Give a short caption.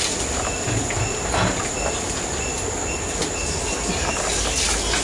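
Garden ambience: a steady high-pitched insect drone, with faint short chirps repeating at an even pace and a few scattered clicks.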